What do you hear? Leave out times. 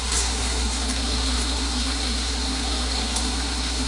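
Steady electrical mains hum, buzzy with many evenly spaced overtones.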